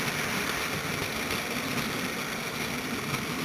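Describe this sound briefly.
HO-scale model train running on the layout track, heard from on board.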